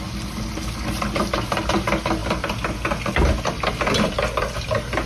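Chicken bouillon being stirred quickly into water in a container, a utensil clinking against the sides several times a second. One heavier knock about three and a half seconds in is the loudest sound.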